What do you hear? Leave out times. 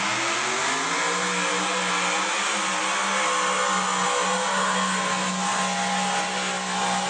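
A pulling vehicle's engine at full throttle during a pull.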